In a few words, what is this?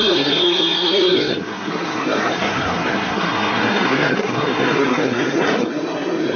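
train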